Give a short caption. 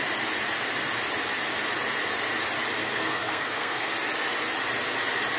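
Coshare Essence Ring hair dryer running steadily on low fan speed and medium heat: an even rush of air with a faint steady whine.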